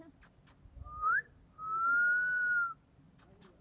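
A person whistling: a short upward-sliding whistle about a second in, then one long held whistled note.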